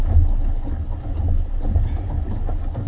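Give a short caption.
Wind buffeting the microphone in a constant low rumble, with water rushing and splashing along the hulls of a Hobie Tandem Island sailing trimaran under way.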